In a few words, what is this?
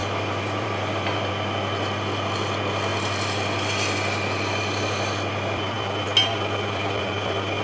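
wood lathe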